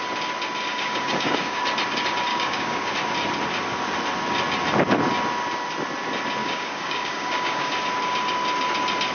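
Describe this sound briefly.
Passenger ferry under way at sea: the ship's engines run steadily with a thin, steady whine, over the rushing hiss of the churning wake.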